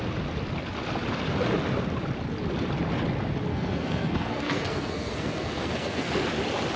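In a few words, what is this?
wind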